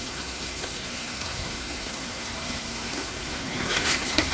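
Breaded nuggets deep-frying in hot oil in a steel wok: a steady bubbling sizzle with scattered crackles. A sharp click sounds about four and a half seconds in.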